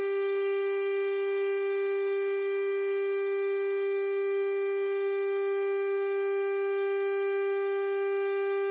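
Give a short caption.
Federal Signal STL-10A outdoor warning siren sounding a short alert: a steady, loud tone.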